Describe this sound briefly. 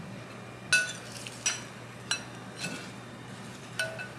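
A glass mixing bowl clinking against a ceramic plate as chopped salad is tipped and scraped out of it: about ten light, ringing clinks spread out.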